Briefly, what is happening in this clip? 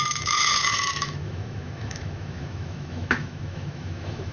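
Chana dal (split Bengal gram) poured from a spoon into hot oil in a nonstick pan.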